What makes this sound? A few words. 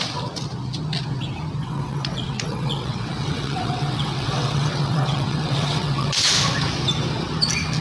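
airgun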